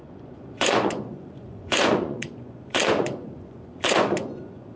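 PTS ZEV 1911 gas blowback airsoft pistol running on green gas, firing five shots at an even pace of about one a second. Each is a sharp pop of the shot and the slide cycling, with a short echo.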